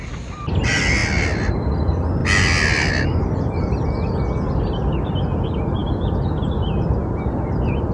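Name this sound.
crow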